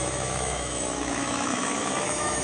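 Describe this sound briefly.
RJX 700-size radio-controlled helicopter flying: a continuous rotor whir with a steady high whine, its pitch rising and falling as it manoeuvres.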